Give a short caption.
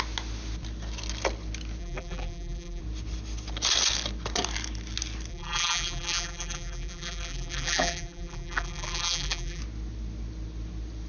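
Small plastic toy containers handled and twisted open by hand: scattered clicks, taps and crinkly rustles.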